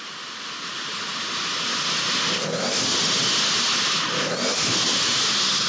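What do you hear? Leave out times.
ProCharger Race Valve, a blow-off valve venting supercharger boost air straight to atmosphere.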